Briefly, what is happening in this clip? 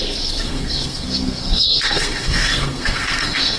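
Small birds chirping in short, repeated bursts.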